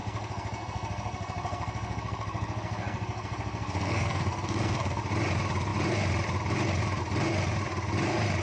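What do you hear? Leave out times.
Bored-up Honda Grand's single-cylinder four-stroke engine, fitted with a reworked camshaft, idling.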